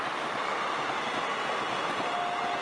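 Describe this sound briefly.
Express passenger train hauled by a WAP-4 electric locomotive passing at speed.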